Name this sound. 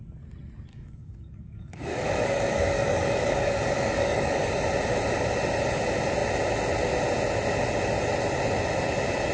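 bubble gun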